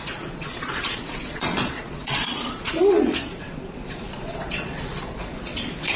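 Spoons clinking and scraping in a steel bowl of filling and against plates in a run of short, irregular clicks, with small cracks as hollow puri shells are broken open and wet sounds as the filled puris are dipped into the spiced water.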